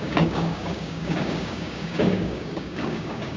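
Indistinct voices talking in a room, with a few soft knocks and bumps.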